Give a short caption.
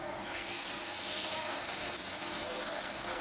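Radiator coolant gushing out of a Honda Vario 125/150's radiator as the hose is pulled off to drain it.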